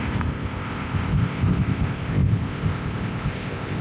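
Engine of a small narrow-gauge rail locomotive running with a low, uneven rumble as it rolls slowly toward the listener along the track.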